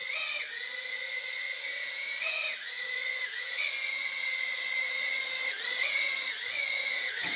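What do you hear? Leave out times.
Makerfire Armor Blue Bee 65mm micro quadcopter's motors and ducted propellers whining steadily in flight. The pitch dips briefly several times as the throttle is eased, and the sound cuts off as the drone lands.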